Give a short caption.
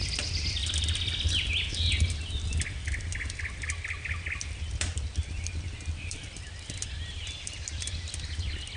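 Firewood crackling in a campfire, with scattered sharp pops over a low steady rumble.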